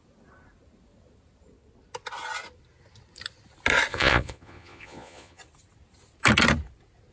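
Plastic camping plates and cutlery being handled and set down on a wooden table: a faint rattle about halfway in, then three short, loud clatters, the first as a plate comes down.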